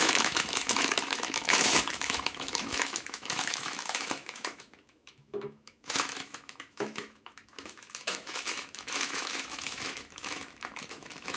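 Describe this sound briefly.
Foil blind-box bag and the clear plastic bag inside it crinkling as hands open them and pull out the figure. The rustling comes in uneven runs.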